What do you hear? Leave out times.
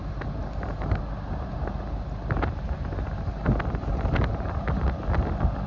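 Low, steady drone of a Blue Star Ferries car ferry's engines as the ship gets under way, heard across the harbour, with wind buffeting the microphone and scattered small clicks.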